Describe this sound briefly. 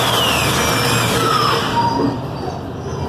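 Small handheld rotary tool drilling into a steel tailgate.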